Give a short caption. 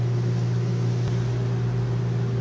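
Steady low hum, even and unchanging.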